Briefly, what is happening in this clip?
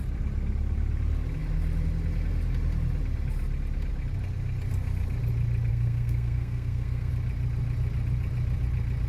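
Vehicle engine and tyre rumble heard from inside the cabin while driving over rough, dry ground.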